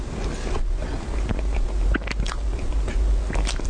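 Close-miked chewing of soft cream cake, with wet mouth clicks and smacks coming irregularly, in clusters about halfway through and near the end. A steady low rumble runs underneath.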